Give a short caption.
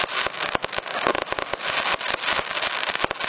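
Aerial fireworks display.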